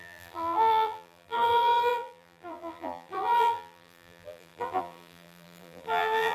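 Rooster calling in a run of short clucking calls, with a longer drawn-out call starting near the end.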